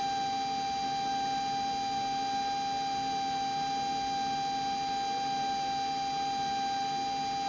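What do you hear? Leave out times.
A steady high-pitched electrical whine at one pitch, with faint overtones, over a low even hiss, in the cockpit audio of a 1982 Cessna 182RG in flight.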